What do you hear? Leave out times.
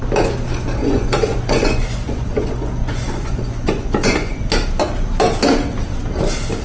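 Metal ladle stirring thin soup in a stainless steel saucepan, clinking and scraping against the pot's sides and bottom.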